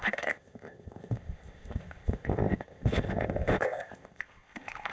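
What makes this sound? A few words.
water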